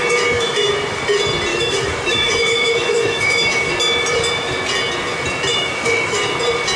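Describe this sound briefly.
Many large cowbells on a herd of Brown Swiss cows clanging continuously as the cows walk.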